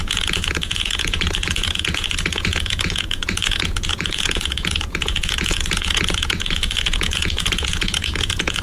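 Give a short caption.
Typing on a CMG TKL v2 mechanical keyboard with lubed Gateron Oil King linear switches in an aluminium full plate on an o-ring mount, under CRP Tulip R4 keycaps.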